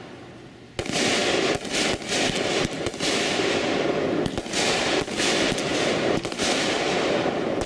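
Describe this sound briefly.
A World Class Fireworks "Pigskin" 500-gram cake firing.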